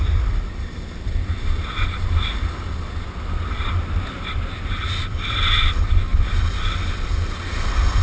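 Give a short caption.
Wind buffeting an action-camera microphone during a downhill ski run, a gusting low rumble. Brief hisses of skis scraping the snow come through now and then.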